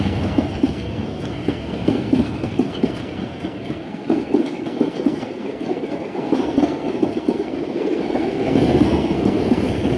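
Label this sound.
train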